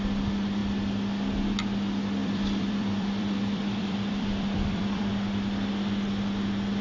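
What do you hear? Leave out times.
Steady hum of a kitchen ventilation fan, with a constant low tone under a rushing noise. A few faint light clicks of metal plating tweezers on the plate sound over it.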